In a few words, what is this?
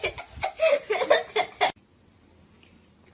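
voice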